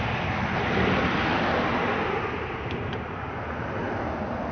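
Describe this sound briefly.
Road traffic.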